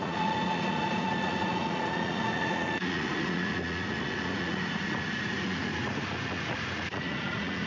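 Triple Seven Marine 627 hp outboards, supercharged V8s, running at high speed: a loud, steady engine drone with a steady high whine over the rush of wake and wind. The sound shifts abruptly twice, about three and seven seconds in.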